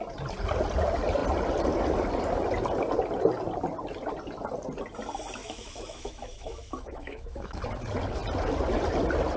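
Moving water, a steady rushing wash with small splashy streaks, that dips quieter a little past halfway and swells again near the end.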